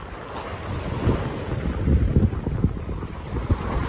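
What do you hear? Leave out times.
Small waves washing and breaking over a rocky shoreline, with gusty wind buffeting the microphone.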